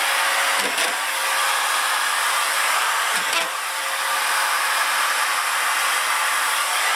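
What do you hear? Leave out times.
Ridgid corded drywall screwdriver, a 4,000 RPM screw gun, running flat out with the trigger locked on.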